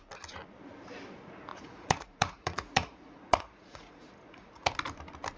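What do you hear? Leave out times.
Typing on a computer keyboard.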